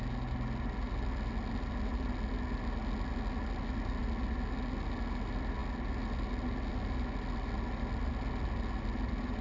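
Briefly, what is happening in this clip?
Piper Saratoga's single piston engine and propeller droning steadily in cruise descent, heard inside the cabin with airflow noise.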